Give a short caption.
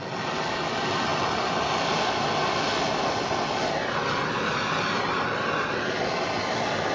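Handheld gas brazing torch flame hissing steadily.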